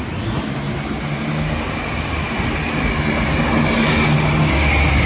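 Road traffic: a motor vehicle's engine running and growing steadily louder as it approaches along the street, over general traffic noise.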